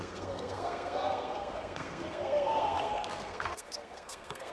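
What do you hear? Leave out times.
Football being kicked and bouncing on a hard outdoor court, sharp thuds scattered through, while players shout to each other.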